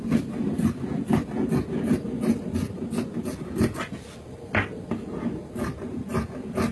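Scissors cutting through fabric: a run of faint, irregular snips with the rustle of cloth, one sharper click a little past four seconds in.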